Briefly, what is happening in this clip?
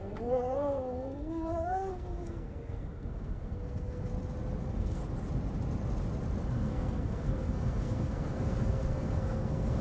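Jet airliner cabin noise during landing: a low rumble that grows steadily louder, with a faint steady engine hum.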